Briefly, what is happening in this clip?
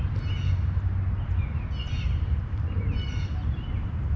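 Outdoor background of a steady low rumble with small birds chirping.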